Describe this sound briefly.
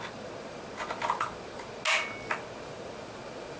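Irregular clicks and taps of 3D-printed plastic parts being handled and snapped together.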